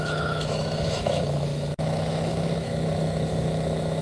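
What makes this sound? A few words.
room tone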